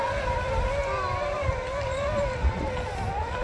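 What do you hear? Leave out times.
Electric drive motors and gearbox of a John Deere Gator kids' ride-on toy whining as it drives over grass, with a low rumble underneath.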